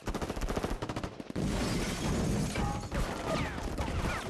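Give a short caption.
Film soundtrack.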